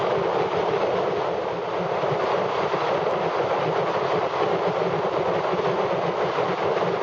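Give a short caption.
Loud, steady rush of wind and road noise from a motorcycle riding at highway speed.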